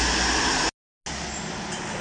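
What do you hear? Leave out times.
City buses passing and pulling away in street traffic, their engines revving up as they accelerate, in several short clips cut together with brief silent gaps between them.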